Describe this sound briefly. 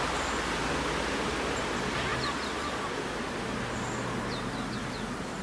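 Double-deck electric regional train approaching round a curve: a steady rumble.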